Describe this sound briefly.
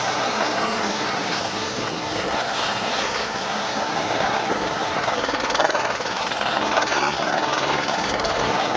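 Eurocopter Écureuil light helicopter close by, flying in with a water bucket slung beneath it and hovering low over a swimming pool: loud, steady rotor and engine noise.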